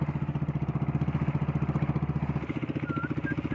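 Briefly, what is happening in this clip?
Small wooden fishing boat's engine running steadily under way, a fast even throb.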